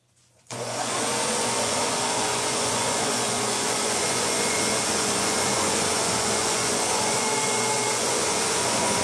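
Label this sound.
vacuum cleaner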